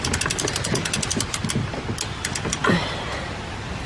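Patio umbrella's crank ratchet clicking rapidly as it is wound, about fifteen clicks a second for nearly two seconds, then a few slower clicks before it stops.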